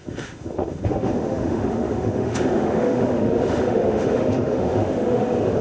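Propane burner of a Devil Forge FB1SB gas furnace catching about half a second in, then running with a steady, low rushing sound as it heats the copper charge in the crucible.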